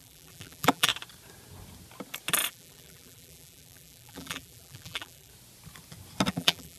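Light clicks and rattles of a copper desoldering braid and small soldering tools being handled against a circuit board on a wooden work surface, in a few short clusters, the loudest about a half and six seconds in.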